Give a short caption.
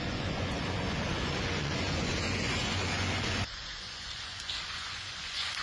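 Heavy vehicle engines running, a steady rumble with a rushing noise that grows a little louder.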